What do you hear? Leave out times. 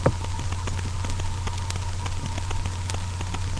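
A small dog scuffling and pushing about on a bed, giving a few sharp clicks and knocks over a steady low electrical hum and hiss from a webcam microphone.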